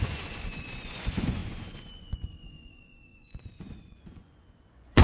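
Fireworks bursting, with bangs at the start and about one and a half seconds in, then a crackle that dies away over several seconds while thin falling tones sound. A sudden loud bang comes near the end.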